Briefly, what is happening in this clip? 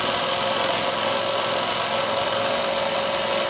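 Small vertical double-acting model steam engine starting abruptly and running steadily at speed with a constant hiss, driving a homemade model dynamo by a coiled-spring belt.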